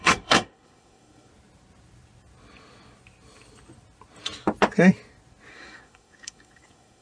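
A quick run of six sharp clicks within about a second as the parts of a dismantled ball valve are handled, then only faint small handling noises.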